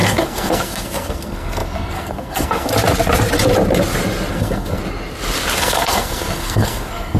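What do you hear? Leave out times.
Plastic bubble wrap crinkling and rustling as a wrapped radio is handled, lifted out of a cardboard box and unwrapped, with irregular crackles and a few soft knocks.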